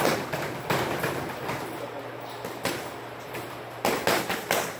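Boxing gloves striking focus mitts: several sharp slaps at irregular intervals, with three in quick succession near the end.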